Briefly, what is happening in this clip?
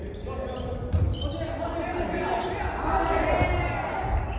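Live basketball play in a reverberant gym: a ball bouncing on the wooden court, with players' calls and voices echoing in the hall.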